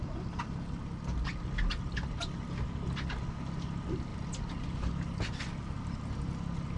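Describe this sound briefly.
Honda outboard motor running steadily at trolling speed, a constant low hum. Scattered clicks and knocks of gear being handled on the boat sound over it.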